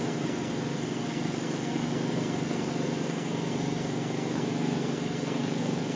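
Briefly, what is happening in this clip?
Steady, even hum of running electric machinery, made of several low tones held together.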